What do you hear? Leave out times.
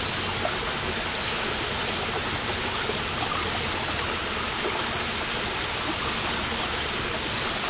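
Small forest brook running and trickling over rocks, a steady watery rush with scattered small drips and splashes.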